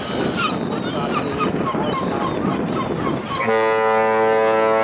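A ship's horn sounds one long, steady blast starting about three and a half seconds in, over people talking.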